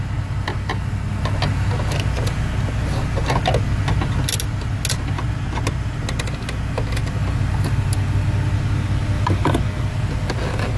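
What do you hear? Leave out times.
Scattered sharp plastic clicks and snaps as a Dodge Challenger's map/dome light lens is pried with a trim tool and handled, over a steady low hum.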